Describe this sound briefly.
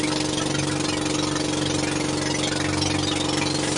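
Small fishing boat's engine running steadily at one even speed, with a constant drone and no change in pitch.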